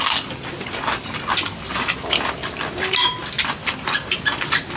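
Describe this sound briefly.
People eating with their hands: chewing and smacking, with many small clicks of food and crockery.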